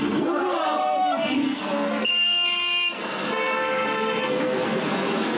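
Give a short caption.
Car horns blowing as the retro-car column sets off.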